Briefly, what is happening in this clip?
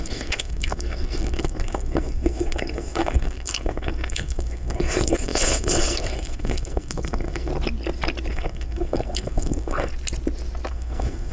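Close-miked eating sounds of a person chewing and biting into a sauced buffalo chicken wing, pulling the meat off the bone, with many short, irregular wet clicks from the mouth.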